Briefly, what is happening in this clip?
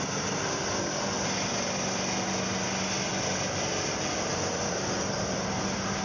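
Earthsaver P13 wood grinder with a CAT 3412 V12 diesel engine, running steadily under load while grinding wood into mulch. A continuous dense grinding noise sits over a steady engine tone.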